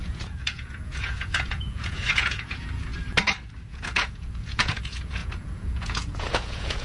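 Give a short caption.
Clicking and clattering of a metal folding camp table being put together: the shock-corded leg frame snapped open and the roll-up slat top laid on and fitted. There are many short knocks and rattles.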